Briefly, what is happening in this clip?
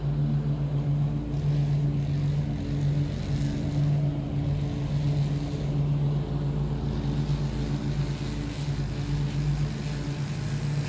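Ariens Ikon zero-turn mower's engine running steadily as it mows, with a string trimmer's high whine running at the same time.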